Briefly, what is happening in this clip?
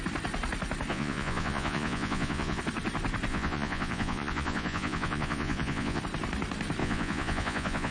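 Steady rushing noise of rain and floodwater running through flooded streets.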